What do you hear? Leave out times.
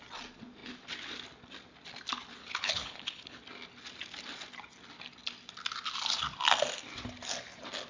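Close-up eating sounds: potato chips crunching and sandwiches being chewed, a steady run of crisp crunches with a few louder bites.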